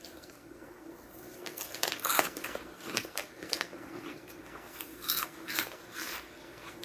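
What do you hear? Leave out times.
Snack bag crinkling and Cheetos being crunched.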